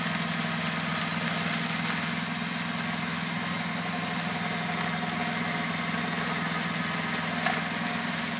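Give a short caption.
Goldoni compact tractor engine running steadily while powering a flail mower through long rough grass.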